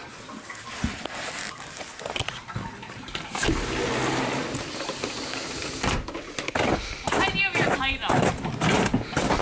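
Rustling and handling knocks, then a sharp click about five and a half seconds in as a door handle is worked and the door is opened. Indistinct voices follow near the end.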